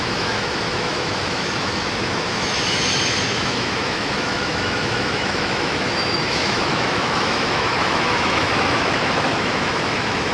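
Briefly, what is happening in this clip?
Steady, loud rushing noise of machinery running on an aluminium extrusion press line, with a few short bursts of sharper hiss.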